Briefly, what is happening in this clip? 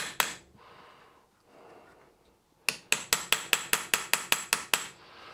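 Small ball-pein hammer tapping gasket paper laid on a steam engine's metal cover, cutting out the gasket against the cover's sharp edges.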